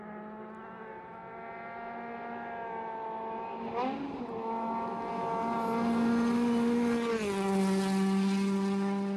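Citroën DS3 rally car engine held at high revs on a gravel stage. The pitch jumps briefly about three and a half seconds in, as the car lands a jump, and drops near the end as the car passes close by.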